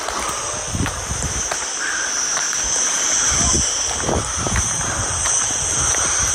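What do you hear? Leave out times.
Uneven footsteps on a dry dirt-and-stone hillside path, scuffing along at a climbing pace.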